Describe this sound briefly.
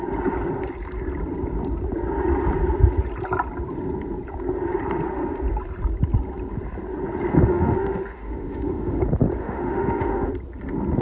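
Muffled underwater sound picked up by a submerged camera: water rushing and knocking against it in irregular low thumps, over a steady low hum.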